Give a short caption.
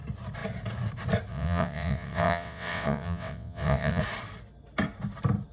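Serrated bread knife sawing through a crusty sesame sourdough loaf on a wooden cutting board, in repeated rasping strokes.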